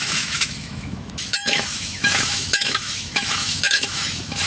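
Whole cumin and coriander seeds with bay leaves poured with a rattling hiss into a metal wok to be roasted. From about one and a half seconds in, a flat metal spatula scrapes and knocks against the wok, roughly twice a second, as the spices are stirred.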